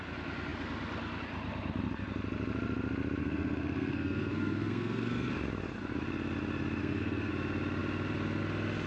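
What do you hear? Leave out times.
Triumph Scrambler 1200 XC's 1200 cc parallel-twin engine running under way, recorded raw from the bike.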